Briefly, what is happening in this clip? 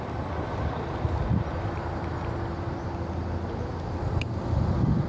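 Steady motor-vehicle and road noise with a low rumble.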